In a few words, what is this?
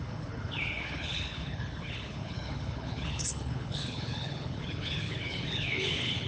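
outdoor ambience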